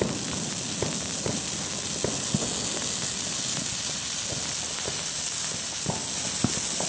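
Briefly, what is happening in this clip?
A dry Christmas tree burning fast: a steady rushing hiss of flame with irregular sharp crackles and pops from the needles and branches.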